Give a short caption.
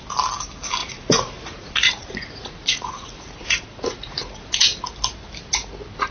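Chewing and biting close to the microphone while eating chicken wings off the bone: irregular short smacks and crunches.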